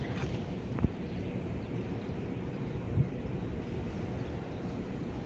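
Steady outdoor background noise, with a few faint clicks.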